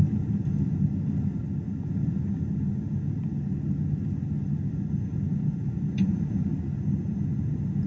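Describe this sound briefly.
Airliner cabin noise inside a Boeing 767-400 on final approach.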